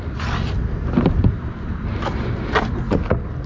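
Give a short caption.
Irregular clatter of hard objects being handled and knocked together: many separate knocks and clinks at uneven intervals.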